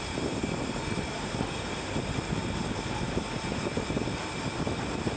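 Steady drone and hiss of workshop machinery running, with a few high, steady whines over it.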